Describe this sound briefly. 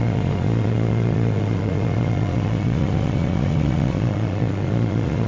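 Compact articulated farm loader's engine running steadily under load while pushing a manure scraper blade.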